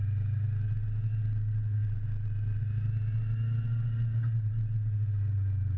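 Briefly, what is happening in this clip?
The ridden motorcycle's engine running steadily at low speed, its pitch rising and falling gently several times as the revs change through the turns.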